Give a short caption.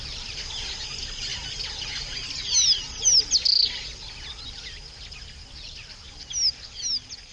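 Birds chirping.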